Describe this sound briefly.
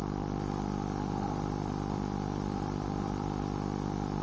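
Steady electrical hum with many overtones over a faint hiss, the noise floor of a nest-box spy camera's audio.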